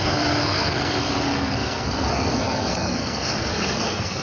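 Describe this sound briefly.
An Airbus A380's four Rolls-Royce Trent 900 engines at takeoff thrust as the jet lifts off and climbs away.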